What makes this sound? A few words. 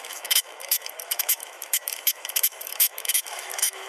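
ratchet wrench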